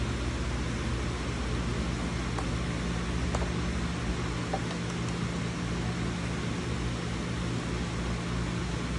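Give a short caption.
A steady low mechanical hum with a constant hiss, with a few faint clicks scattered through it.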